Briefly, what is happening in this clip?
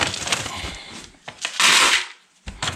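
Horse feed being scooped from galvanized metal bins and poured into plastic buckets, a run of rattles and knocks.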